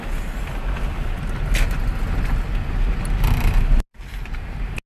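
Car cabin noise while driving: a steady low rumble of engine and tyres on the road, with a few faint rattles. The sound cuts out abruptly twice near the end.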